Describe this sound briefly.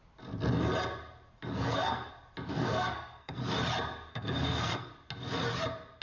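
A hand file rasping back and forth over a metal slicer crank handle clamped in a bench vise.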